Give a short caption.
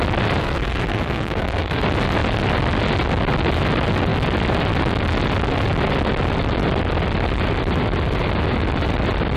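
Wind rushing and buffeting over the microphone of a camera mounted on a fast-flying radio-controlled plane's wing: a loud, steady low rumble.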